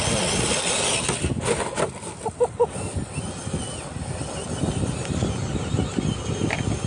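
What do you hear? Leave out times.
Electric motor and geartrain of a scale RC crawler whining under load as it climbs a gravel gully. The high whine wavers up and down with the throttle.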